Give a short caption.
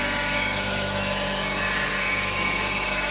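Transformer oil filtration machine running: its electric motors and pumps give a steady hum with several fixed tones.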